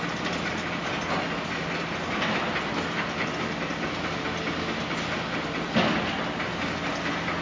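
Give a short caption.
Hitachi ZAXIS 650LCH excavator's diesel engine running steadily while its demolition crusher works in the rubble.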